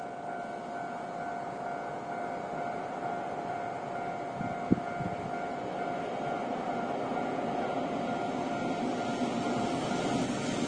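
Level crossing warning bell ringing in a steady repeating pattern, with the rumble of an approaching freight train hauled by an EH500 electric locomotive growing steadily louder underneath. A single sharp click about five seconds in.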